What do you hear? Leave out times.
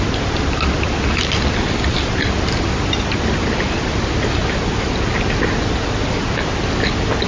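Close-miked chewing of a bite of vegan grilled cheese sandwich dipped in tomato soup, with irregular small clicks and crunches of the toasted bread.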